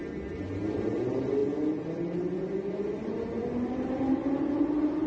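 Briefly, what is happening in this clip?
81-718/719 metro train with thyristor-pulse (TISU) traction control pulling out and accelerating.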